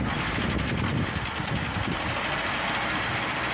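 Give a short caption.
Dump truck engine running steadily under load as the tipper body rises.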